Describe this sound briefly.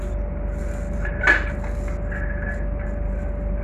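Plastic toy cars clicking and knocking on a tiled floor.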